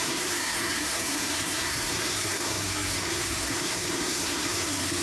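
A motor running steadily with a constant whine over a hiss.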